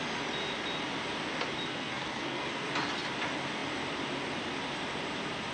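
Steady running noise at a truck-stop diesel fuel island, with two light knocks about a second and a half and two and a half seconds in as the fuel nozzle and hose are handled.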